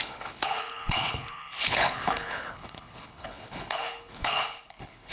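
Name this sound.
hammer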